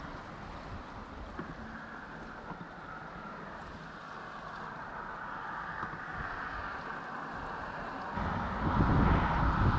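Wind buffeting the microphone over a steady outdoor rushing noise, the buffeting growing much louder and heavier about seven and a half seconds in.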